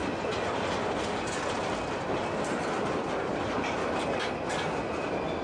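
Empty intermodal flatcars of a freight train rolling past close by: a steady rumble with wheels clicking irregularly over rail joints, and a faint thin high wheel squeal.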